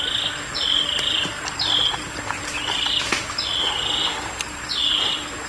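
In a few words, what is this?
animal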